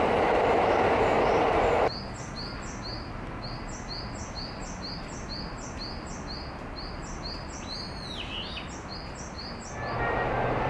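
Tram running noise, a steady loud rush that cuts off suddenly about one and a half seconds in. A quieter stretch follows with a run of evenly repeated high chirps, between two and three a second, and one lower swooping call near the end. A passing car's engine comes in about nine and a half seconds in.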